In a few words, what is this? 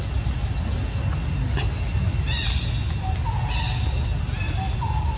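insects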